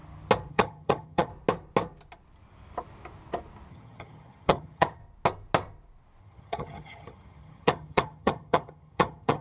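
Hammer striking the handle of a screwdriver set against the fuel pump assembly's lock ring, tapping the ring round to loosen it: three runs of sharp taps, about three a second, with pauses between.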